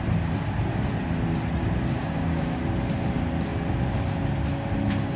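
John Deere 9600 combine harvesting corn: its diesel engine and threshing machinery running steadily under load, a constant drone with a steady whine above it.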